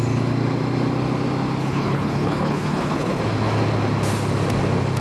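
Honda CB500F's parallel-twin engine running at steady revs while under way, an even low hum. A rushing haze of wind and road noise runs under it, with a brief hiss about three and a half seconds in.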